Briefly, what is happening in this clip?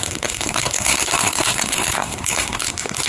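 A small packet of packaging crinkling and rustling in quick, irregular crackles as it is handled and opened by hand.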